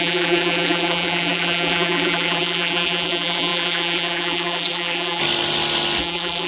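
Bosch Aquatak 125 electric pressure washer running steadily: a motor hum under the hiss of its high-pressure water jet spraying onto sandals and grass.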